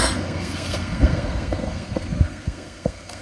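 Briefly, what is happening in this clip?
Mostly quiet.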